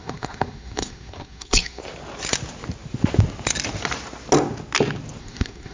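Small metal tools and hardware clinking as they are picked up and set down, a string of separate sharp clicks, some with a short high ring; the loudest clink comes about one and a half seconds in. A couple of duller thumps fall between them.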